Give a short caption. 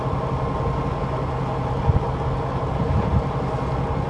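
Steady low drone of a fishing boat's machinery running, with a few short clicks and knocks scattered through.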